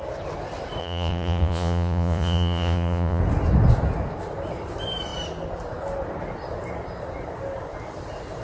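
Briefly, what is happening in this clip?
Birds chirping outdoors.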